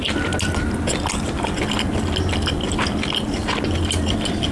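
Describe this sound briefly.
Close-miked mouth sounds of eating: chewing a mouthful of mutton curry and rice, with many sharp wet clicks and smacks.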